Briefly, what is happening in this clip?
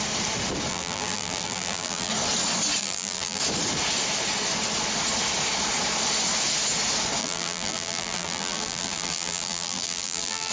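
Empty bogie flat wagons of a steel freight train rolling slowly past, their wheels rumbling and clattering steadily over the rails.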